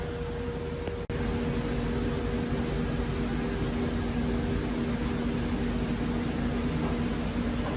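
Steady hum of workshop machinery running, a constant drone over a broad rushing noise, which cuts out for an instant about a second in.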